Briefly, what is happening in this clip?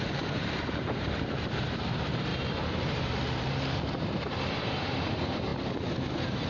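Wind buffeting the microphone of a moving vehicle, over the low steady hum of tractor engines running on the road.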